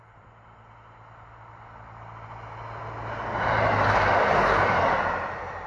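Passenger train approaching and passing close by at speed: the rumble and rush of its wheels on the rails builds over about four seconds, peaks as the train goes past, then fades.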